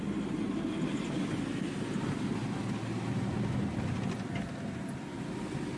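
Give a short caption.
Road noise inside a moving car's cabin.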